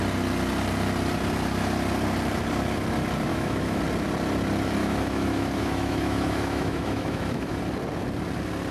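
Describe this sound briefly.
Mud Buddy HDR 5000 50 hp surface-drive mud motor with a Stainless Works exhaust, turning a two-blade Backwaters Big Blade 10-pitch prop.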